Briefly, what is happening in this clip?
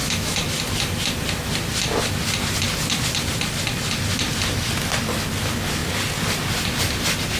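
Shaving brush lathering a man's scalp and the back of his neck.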